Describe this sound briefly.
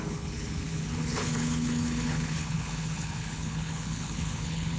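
Link-Belt 250 X4 excavator's diesel engine running steadily while the machine travels on its steel tracks.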